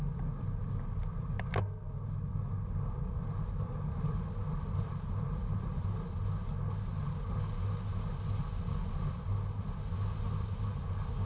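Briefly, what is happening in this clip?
Steady rumble of riding along the road: wind buffeting the microphone of a moving camera, mixed with road noise from the tyres.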